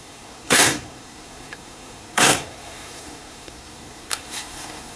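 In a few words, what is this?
airsoft pistol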